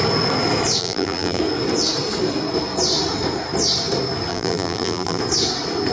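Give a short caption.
Outdoor forest ambience.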